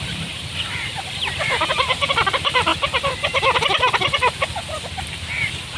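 Grey francolin calling: a rapid chattering run of short notes that starts about one and a half seconds in and lasts close to three seconds, with faint scattered chirps of other birds around it.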